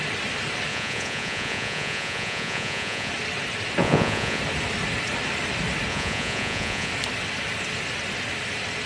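Steady heavy rain hissing, with a sudden clap of thunder about halfway through that trails off into a brief low rumble.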